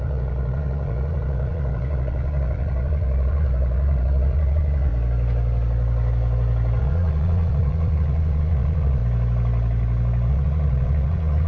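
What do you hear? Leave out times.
Audi RS3's turbocharged 2.5-litre five-cylinder engine, breathing through an AWE Track Edition cat-back exhaust, idling steadily after a cold start.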